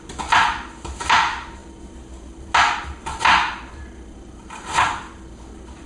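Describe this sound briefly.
Kitchen knife chopping a white onion on a plastic cutting board.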